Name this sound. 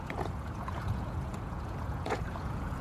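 water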